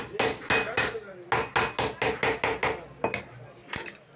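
Meat cleaver chopping repeatedly through fish onto a wooden block, about four sharp strokes a second, thinning to a few separate knocks in the last second or so.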